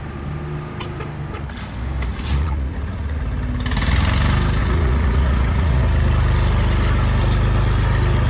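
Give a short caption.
Massey Ferguson 40 backhoe-loader's engine running steadily.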